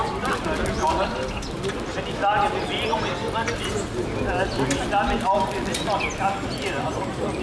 Altstadt-Nord, Köln, Deutschland - Demonstration of brown coal miners
500 workers from the brown coal industry demonstrate for their workplace which they fear are in danger since the government is pushing for a reduction of CO2 emissions. A representative of the union is speaking.